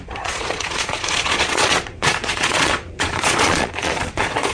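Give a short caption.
Clear plastic bag crinkling and rustling as a heavy brake caliper wrapped in it is lifted out of a cardboard box and handled, in uneven surges.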